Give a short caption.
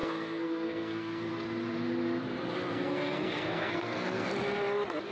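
Porsche 911 GT3 Cup race cars' flat-six engines at full racing revs. The pitch climbs through each gear and drops at the shifts, and falls away as the cars pass.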